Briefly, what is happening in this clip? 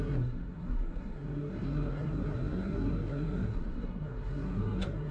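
Diesel engine and hydraulics of a CAT excavator running steadily, heard from inside the operator's cab while the arm is worked.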